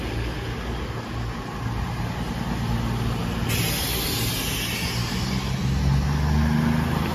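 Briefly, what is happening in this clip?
Two coupled CrossCountry Voyager diesel multiple units, a Class 220 and a Class 221, pass slowly through a station. Their underfloor diesel engines give a steady low drone over the running noise of the wheels on the rails.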